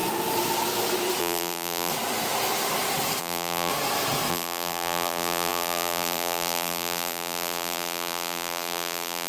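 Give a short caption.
E233 series electric train pulling out in heavy rain: its motors give a whine of several tones that rises in pitch as it gathers speed, with low knocks of the wheels over the rails, fading as it leaves. A steady hiss of downpour runs under it all.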